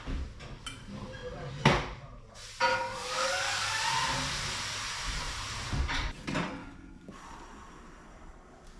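A sharp knock of kitchenware, then water running into a metal saucepan for about four seconds, its pitch rising as the pan fills, followed by a couple of light clatters.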